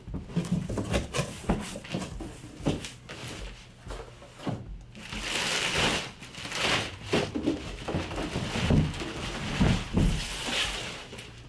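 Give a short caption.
A cardboard shipping box being opened and unpacked. Packing tape is slit, and cardboard flaps and inserts scrape and knock.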